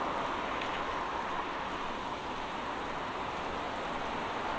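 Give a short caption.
Road traffic on a multi-lane city street: a steady hiss of tyres and engines that swells and fades several times as cars go past.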